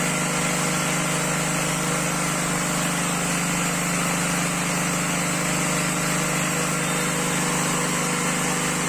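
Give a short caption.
Vijay Villiers Mk12 single-cylinder stationary engine running at a steady speed, its note holding even throughout.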